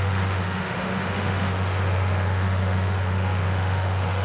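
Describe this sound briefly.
Komatsu D85E bulldozer's diesel engine running steadily under load with a deep, even hum, as the blade pushes a heap of crushed stone, the rock grinding and scraping along.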